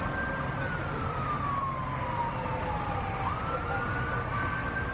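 Emergency vehicle siren, one wail sliding slowly down in pitch for about three seconds, then quickly rising again and holding, over a steady low engine rumble.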